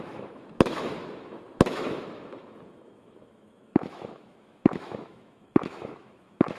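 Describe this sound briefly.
A 30-shot 500 g consumer fireworks cake (Brothers 'Boom') firing a string of aerial shells: sharp bangs, each trailing off.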